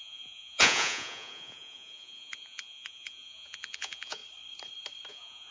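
A single gunshot about half a second in, loud and sharp with a short ringing tail, over a steady high-pitched insect chorus. A scatter of faint, sharp clicks follows.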